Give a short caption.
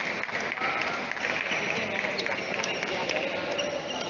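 Table tennis balls clicking on tables and bats, over a steady hubbub of voices in a large sports hall.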